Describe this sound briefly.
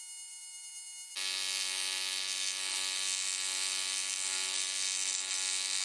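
AC TIG welding arc on aluminum.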